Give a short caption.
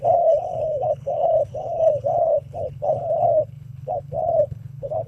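Spotted doves cooing over and over, short rounded coos in quick runs with brief gaps between runs.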